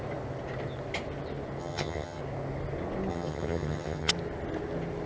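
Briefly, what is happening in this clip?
A distant engine running steadily as a low hum.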